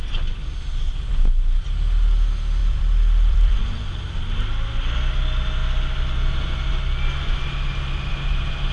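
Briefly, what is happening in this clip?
Case 580 backhoe's diesel engine running under load while plowing snow, heard from inside the cab.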